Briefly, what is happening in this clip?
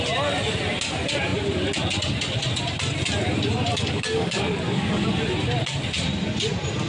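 Cooking on an oiled flat steel griddle: frequent sharp, irregular clicks and scrapes from a spatula working the hot metal, over a steady low background rumble.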